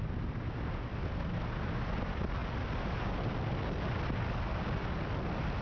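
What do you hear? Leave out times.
A motorcycle riding at road speed, its engine and tyre noise heard under heavy wind on the microphone.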